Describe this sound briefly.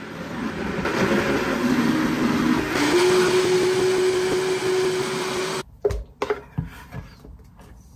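A few sharp clinks against a plastic blender jar.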